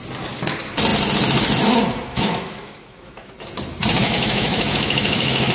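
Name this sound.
impact wrench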